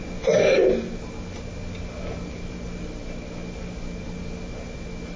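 A single short cough about half a second in, then quiet room tone with a faint steady hum.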